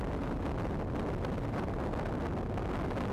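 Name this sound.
motorcycle engine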